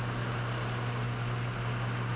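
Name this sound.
diesel truck engine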